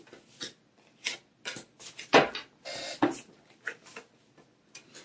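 Tarot cards being handled, turned over and laid down on a table: an irregular string of soft clicks and card slaps, the strongest about two and a half seconds in.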